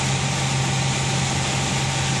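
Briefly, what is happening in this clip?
Piper Saratoga's six-cylinder Lycoming engine and propeller droning steadily in flight, heard inside the cabin: a strong low hum from the propeller over an even rush of air noise.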